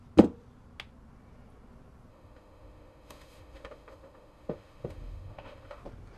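Knocks and thumps of someone moving at a desk: one sharp thump about half a second in, a small click just after, then two softer thuds and a few light knocks toward the end.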